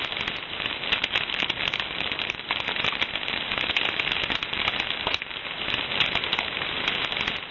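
Dense, steady crackling: many small pops and clicks over a hiss.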